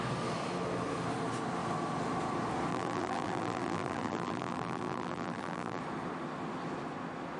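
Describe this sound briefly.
NJ Transit PL42AC diesel-electric locomotive passing close by at the rear of its train and pulling away, its engine running under load as it pushes the multilevel coaches.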